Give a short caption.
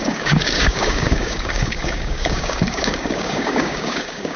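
A hooked pike thrashing and splashing at the water's surface beside an inflatable boat as it is played on a bent rod, with wind rumbling on the microphone at times.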